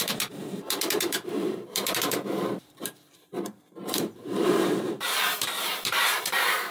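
Small magnetic balls clicking together in quick rattling runs as strips of them snap onto one another, alternating with stretches of gritty rubbing as the strips are slid across the tabletop.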